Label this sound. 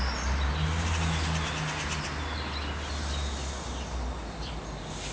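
motor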